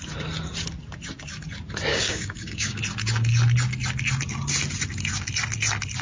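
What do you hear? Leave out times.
Brushtail possum chewing a piece of fruit close up: quiet, rapid wet clicking and smacking of its mouth.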